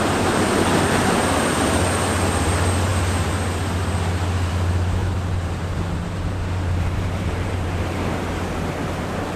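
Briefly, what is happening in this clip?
Big sportfishing yachts running at speed.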